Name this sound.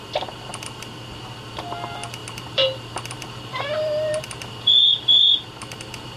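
computer alert sound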